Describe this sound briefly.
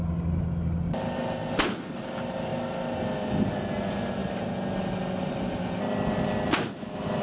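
M109 Paladin self-propelled howitzers.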